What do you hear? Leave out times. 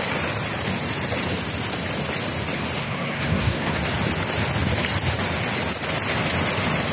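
Heavy hail falling, a steady dense hiss of hailstones hitting the ground and fences.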